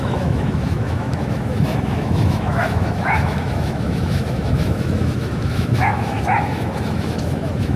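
Busy city street ambience of traffic and passing voices, with a dog barking in two quick pairs: twice about two and a half seconds in and twice again about five and a half seconds in.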